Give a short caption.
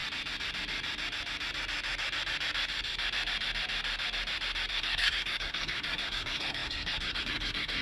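Steady hiss of static from a handheld portable radio with its antenna up, used as a spirit box to listen for voices.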